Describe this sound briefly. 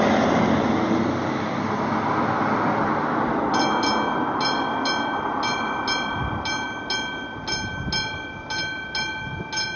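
A car drives past over the crossing.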